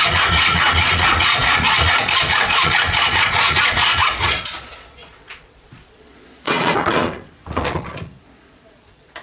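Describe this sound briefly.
Fine-toothed hand saw cutting through a thin steel caliper beam held in a bench vise.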